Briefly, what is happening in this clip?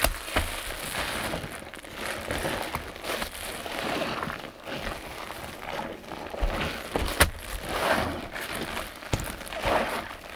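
Soap-soaked sponges squeezed by hand in thick shampoo suds: wet squelching with the crackle of popping foam, swelling with each squeeze.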